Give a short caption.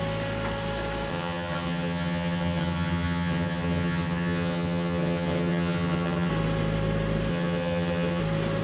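Compact tractor engine running steadily at a constant speed, a hum with a steady whine on top that holds the same pitch throughout.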